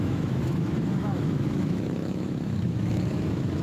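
Steady low rumble of a running motor-vehicle engine, with wind noise on the microphone.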